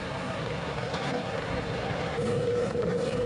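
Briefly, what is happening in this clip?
Nissan Atleon light truck's diesel engine running at a steady idle with a constant whine.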